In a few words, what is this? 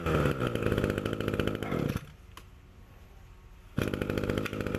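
brush cutter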